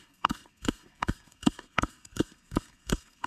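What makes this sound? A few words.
knife chopping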